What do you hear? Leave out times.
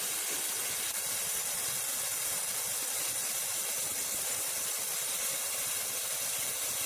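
Horizontal band sawmill blade cutting lengthwise through a large log: a steady hiss of the saw in the wood, with a faint high whine, unchanging throughout.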